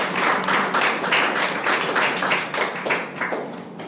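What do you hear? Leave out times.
Applause.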